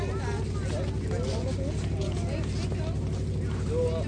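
A steady low engine drone, unchanging throughout, with voices talking over it.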